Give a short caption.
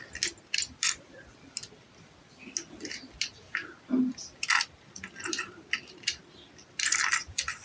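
Screwdriver clicking and scraping on the terminal screws of a socket in a plastic switch box: faint irregular ticks.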